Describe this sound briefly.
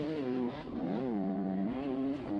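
Dirt bike engine heard from the rider's helmet, revving up and down over and over as the rider accelerates, shifts and backs off along the trail.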